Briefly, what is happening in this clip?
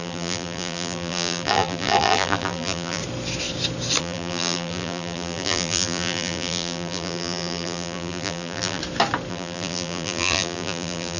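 Paper and cardstock being handled and pressed down on a cutting mat: scattered rustles, slides and light taps, with a few sharper clicks.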